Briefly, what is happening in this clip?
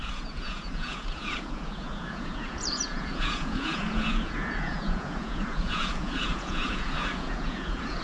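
Outdoor bird chorus: many short calls repeated in quick succession.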